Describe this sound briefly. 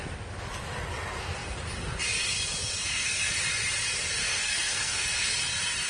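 Coal hopper cars of a slow freight train rolling past with a low rumble and clatter of wheels on rail.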